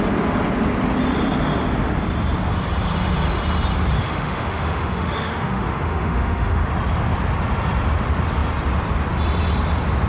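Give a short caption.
Steady rumble of a Boeing 787's jet engines as the airliner climbs out after takeoff.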